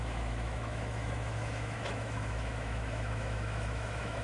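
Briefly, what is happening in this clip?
Heavy diesel engine of a Shantui crawler bulldozer running steadily as it pushes dirt and stone, a loud low hum.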